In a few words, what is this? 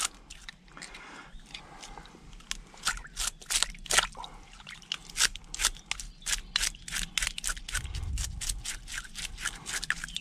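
fish scaling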